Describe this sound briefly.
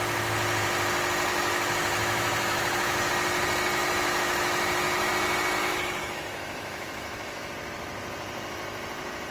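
Chevrolet Ecotec engine idling, heard up close in the engine bay, with a steady whine over the running noise.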